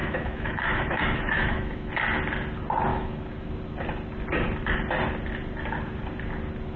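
Russo-European Laika puppy eating dry kibble from a stainless steel bowl: irregular crunches and clinks against the bowl, coming thick for about five seconds and then thinning out.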